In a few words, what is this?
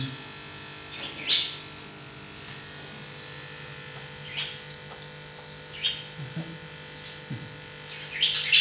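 parrot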